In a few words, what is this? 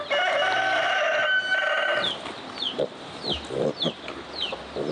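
rooster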